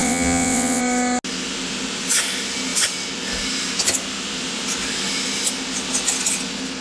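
Cold welding machine's pulsed arc ticking in regular sharp clicks over a steady electrical hum as the torch welds thin metal strips. About one and a half seconds in, the sound changes to a fainter hum with irregular clicks, with a brief dropout near the end.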